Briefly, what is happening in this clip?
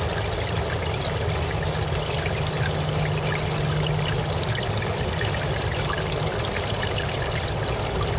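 Garden pond fountain with a bell-shaped nozzle, its sheet of water falling and splashing steadily into the pond surface.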